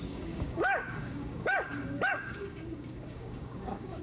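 A dog barking three times in quick succession, short sharp barks spaced under a second apart.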